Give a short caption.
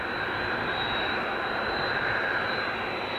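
Kawasaki T-4 jet trainers' twin turbofan engines running at taxi power as several aircraft roll along the runway in line: a steady high-pitched whine over a broad rush.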